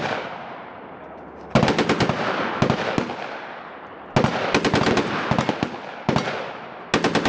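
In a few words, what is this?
machine gun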